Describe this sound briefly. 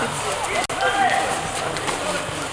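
Indistinct voices of people talking, with the soft hoofbeats of a horse walking on sand.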